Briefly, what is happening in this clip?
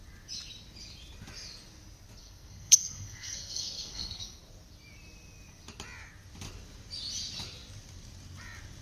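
Rosy-faced lovebirds chirping in short, high clusters, over a steady low rumble.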